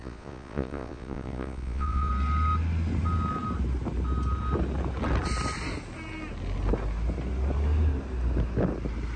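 Heavy truck backing up: its reversing alarm beeps four times, about once a second, over the low rumble of the truck's engine, with a short hiss of air about five and a half seconds in.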